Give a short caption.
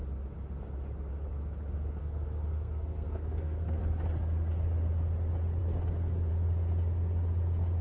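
The Isuzu Elf truck's 4HE1-T four-cylinder turbo diesel, heard from inside the cab, pulling away and working up through the gears. Its deep rumble rises in pitch as it accelerates and eases off briefly at each manual gear change.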